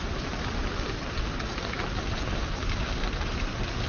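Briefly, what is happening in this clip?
Steady rain falling on an umbrella held overhead: an even hiss of many small drop ticks, with a low rumble underneath.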